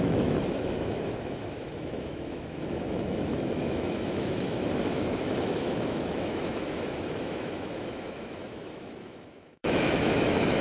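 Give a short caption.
Motorbike riding along a winding road heard from a bike-mounted action camera.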